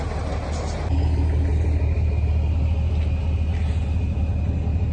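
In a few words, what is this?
truck engine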